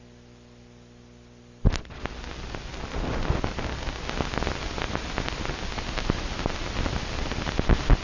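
Hiss and crackle of an old 16mm film's soundtrack, with scattered clicks and pops. It is nearly silent apart from a faint hum until a sharp click about two seconds in, after which the hiss and pops run on, with two louder pops near the end.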